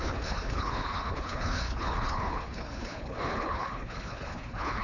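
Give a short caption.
Mountain bike ridden fast down a dirt singletrack.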